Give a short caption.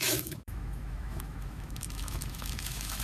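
Hands pressing and squishing slime.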